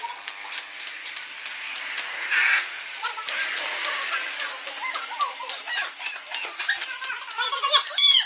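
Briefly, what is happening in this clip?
Skipping rope slapping the hard dirt again and again as it turns, with short sharp impacts from the jumpers' feet.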